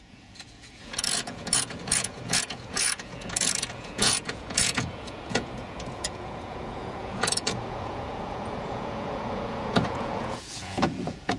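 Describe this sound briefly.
Irregular sharp clicks and knocks of plastic interior trim panels and clips being handled and pressed into place in a Scion tC's rear cabin.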